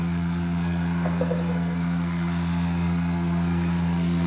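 A small engine running steadily at one constant speed, with an even hum.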